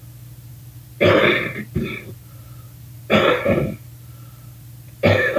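A person coughing three times, about two seconds apart, each cough followed at once by a shorter second one.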